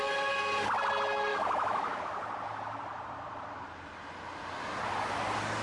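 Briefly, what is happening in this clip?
A convoy of tow trucks driving past, the drivers sounding their horns: several long blasts over the low running of the truck engines and the swelling noise of passing vehicles.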